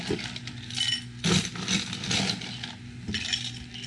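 Glassware and bar utensils clinking and knocking as a drink is mixed, with a sharp knock about one and a half seconds in and a few light clinks near the end.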